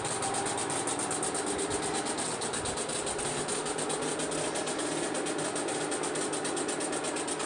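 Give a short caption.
Heavy diesel engine idling steadily, with a fast, even pulse.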